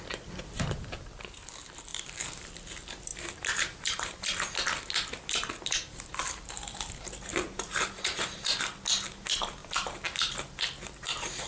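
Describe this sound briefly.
Close-miked chewing of breadcrumb-coated fried chicken: the crisp crust crackles in rapid crunchy clicks with each chew. The crunching comes in two busy stretches with quieter chewing between them.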